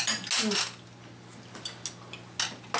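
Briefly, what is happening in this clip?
Spoons and chopsticks clinking and tapping against bowls and dishes at a meal table.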